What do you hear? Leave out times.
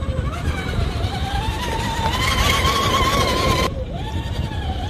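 FTX Hi-Rock 1/10-scale RC crawler's electric motor and gears whining, the pitch rising and falling with the throttle, over a rough crunching of loose stones under the tyres. The sound breaks off abruptly a few times and picks up again.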